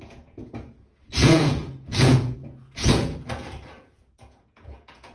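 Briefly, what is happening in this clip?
DeWalt cordless drill/driver driving screws through a bathroom exhaust fan's sheet-metal housing into the ceiling, in short loud bursts.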